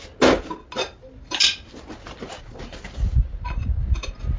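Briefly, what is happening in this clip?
Glazed floor tiles clinking and knocking against each other and the floor as the pieces are handled, laid and shifted into place: irregular sharp knocks, some louder than others, with quieter clicks in between.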